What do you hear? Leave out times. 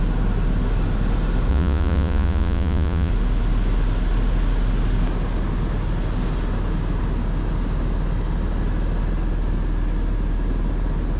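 Steady low drone of a small helicopter's engine and rotor, heard from inside the cabin in flight.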